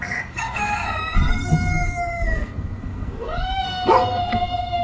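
A rooster crowing twice in two long calls, the second rising at the start, then held and falling off at the end, over a low rumble.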